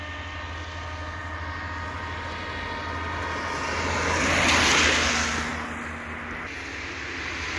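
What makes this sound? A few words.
vehicle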